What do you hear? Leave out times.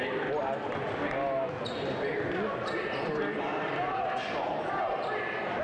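Basketball game sound in a gymnasium: a steady murmur of crowd chatter, a ball dribbled on the hardwood court and occasional short sneaker squeaks.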